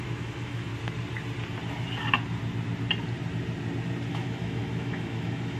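Steady low mechanical hum, with a few faint clicks and taps.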